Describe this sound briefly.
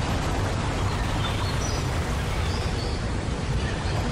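Seaside outdoor ambience: a steady rushing noise with a low rumble, and a few faint, short bird calls now and then.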